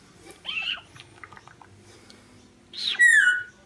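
Rainbow lorikeet giving two short pitched calls: a brief one about a second in, then a louder call that slides down in pitch near the end, with a few faint clicks between.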